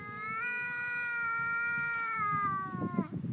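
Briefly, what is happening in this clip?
Two domestic cats yowling at each other in a standoff.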